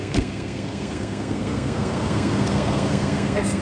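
Car engine idling with a steady low hum, freshly started in winter cold. A single knock comes about half a second in.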